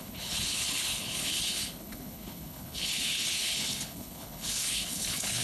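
Felt-tip pen drawing lines along a steel ruler on paper: three scratchy strokes, each about a second long. Near the end, a louder, lower rub as the ruler is slid across the paper.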